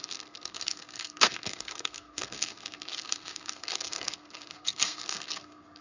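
Foil wrapper of a trading-card pack being torn open and crinkled by hand, with one sharp snap about one and a half seconds in. The crinkling stops about five and a half seconds in.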